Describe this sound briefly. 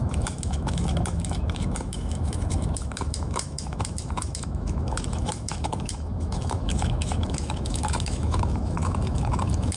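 A puppy gnawing and crunching a cooked lamb rib bone: irregular sharp cracks and clicks of teeth on bone throughout.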